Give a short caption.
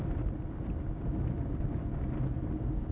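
Motorcycle running at a steady cruising speed: a steady engine hum under wind rushing over the bike-mounted camera's microphone.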